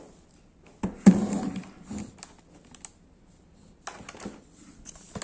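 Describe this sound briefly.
Plastic case of a Lenovo laptop knocking and clicking against a wooden table as it is handled and turned over.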